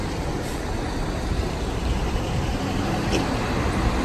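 Road traffic going by: steady tyre and engine noise from a pickup truck and cars passing close.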